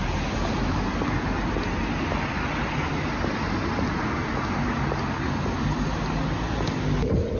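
Street traffic: cars and other vehicles running and passing in a steady low rumble. The sound changes abruptly near the end.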